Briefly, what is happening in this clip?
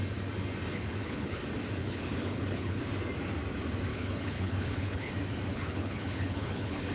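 Double-stack intermodal well cars of a freight train rolling past: a steady rumble of wheels on rail.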